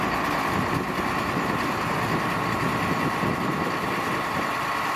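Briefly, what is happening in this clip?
International DT360 inline-six diesel of a 1989 International 1754 dump truck running steadily while its hydraulic hoist raises the dump bed.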